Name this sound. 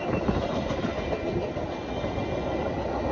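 passenger train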